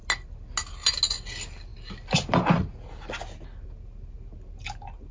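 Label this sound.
liquid pouring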